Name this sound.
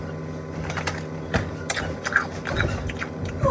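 tapping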